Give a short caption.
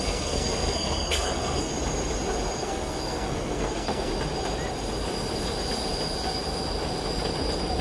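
New York City Subway 7 train of R188 cars rounding a curve on the elevated steel viaduct, its wheels squealing in steady high tones over the rumble of the cars on the track.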